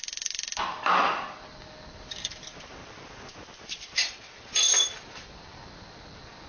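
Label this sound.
mallet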